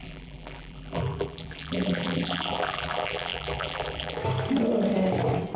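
Milky tea poured from an electric kettle into a ceramic bowl: a splashing stream that starts about a second in, with a sharp knock near the end.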